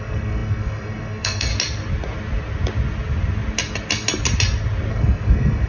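Metal spoon clinking against a granite mortar while knocking shrimp paste off it: three quick taps, then a faster run of about six.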